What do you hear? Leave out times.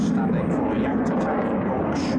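Saab JAS 39C Gripen fighter's single turbofan jet engine, heard from the ground as the jet flies its display. The noise stays loud throughout.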